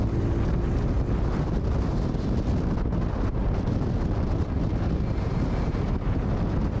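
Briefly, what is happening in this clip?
Suzuki Gixxer 250's single-cylinder engine running at road speed.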